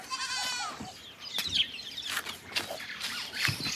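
A domestic chicken gives one drawn-out call shortly after the start. Small birds then chirp faintly and sporadically.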